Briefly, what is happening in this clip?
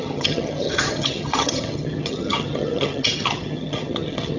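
A person chewing food close to the microphone, with many small irregular wet mouth clicks and smacks.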